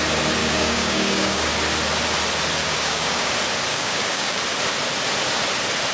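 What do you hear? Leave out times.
Waterfall rushing steadily, an even, loud wash of falling water.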